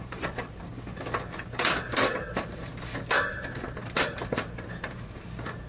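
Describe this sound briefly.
Plastic and wire parts of a hamster cage being handled and snapped together: irregular sharp clicks and clacks of plastic and wire, with a few short scraping rustles.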